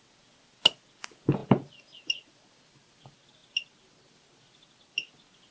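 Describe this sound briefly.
Small PCB battery spot welder firing single pulses through 0.1 mm nickel strip onto an 18650 cell: a series of sharp, irregular snaps as the probes touch and weld.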